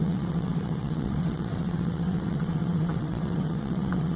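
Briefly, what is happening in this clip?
A vehicle's engine and road noise heard from inside the cab while driving.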